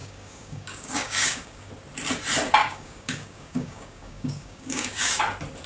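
Knife slicing herring fillets into pieces on a wooden chopping board: about half a dozen short cutting strokes, some ending in a sharp tap of the blade on the board.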